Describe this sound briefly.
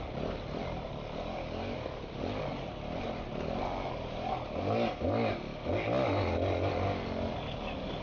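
Dual-sport motorcycle engine revving up and down in repeated short bursts of throttle, with knocks and clatter from the bike over rough ground.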